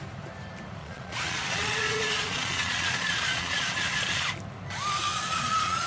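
Small electric kitchen appliance motor running in two bursts of about three seconds each: a whine over a hiss that rises as it starts and drops as it stops.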